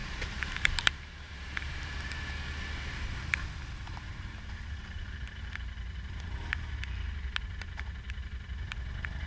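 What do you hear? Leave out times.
ATV engine running steadily under load as it rides along a flooded trail, with the hiss of water churned by the tyres and scattered sharp ticks and knocks from water and debris hitting the machine.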